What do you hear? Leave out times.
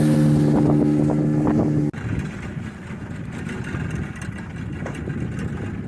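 Small fishing boat's outboard motor running at a steady speed, heard from on board with wind and water noise.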